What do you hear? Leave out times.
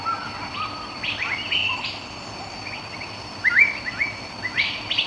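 Several birds calling: short high chirps throughout.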